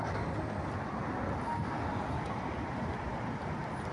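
Steady, even hum of road traffic.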